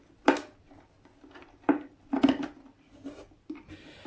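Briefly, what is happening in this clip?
Handling noise from feeding a toggle switch and its wiring through the f-hole of a hollow-body electric guitar.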